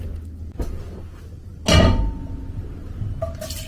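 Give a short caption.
Kitchen handling sounds: a series of knocks and clunks of containers and a metal pot on a counter and stove, with a short stretch of water pouring.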